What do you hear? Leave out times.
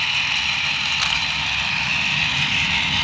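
Tomy Spotbot toy robot dog walking.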